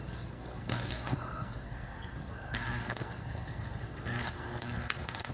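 Repaired metal wheelbarrow being moved, scraping and rattling in three short bursts.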